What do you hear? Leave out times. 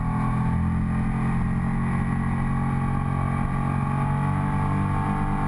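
Ducati Sportclassic Sport 1000's air-cooled L-twin engine running hard as the motorcycle climbs uphill, its pitch rising and falling repeatedly with the throttle.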